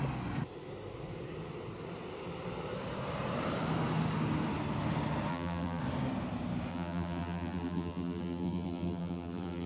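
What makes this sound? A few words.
SUV engine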